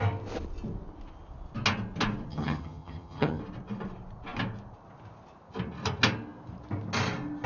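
Camp gear being handled: a run of about eight knocks and clunks, several followed by a brief ringing tone.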